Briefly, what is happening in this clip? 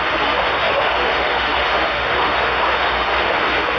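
Steady rush of running, bubbling water, even throughout, with a low hum underneath.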